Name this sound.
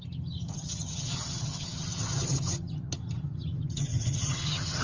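garden hose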